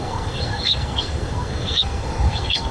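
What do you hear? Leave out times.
Songbirds calling.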